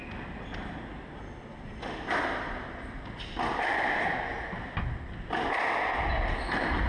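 Squash ball being hit back and forth in a rally: a string of sharp racquet and wall hits, each ringing on in the enclosed court, with short squeaks of court shoes on the wooden floor.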